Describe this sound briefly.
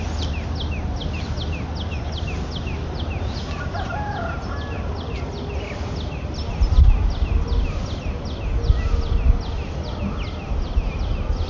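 Country chicken chicks peeping.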